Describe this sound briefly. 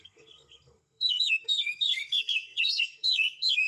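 Oriental magpie-robin (kacer) singing.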